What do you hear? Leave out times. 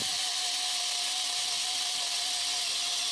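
Cordless Kingblue 13 mm drill boring a spiral wood auger bit into a log, its motor running without a break under heavy load.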